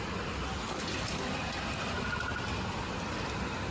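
Hot oil sizzling in a wide iron kadai as batter-coated egg bondas deep-fry, over a steady low rumble. A few sharp metal clicks about a second in, from the slotted spoon against the pan.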